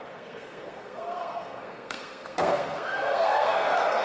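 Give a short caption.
Skateboard popped on flat concrete: a sharp tail snap.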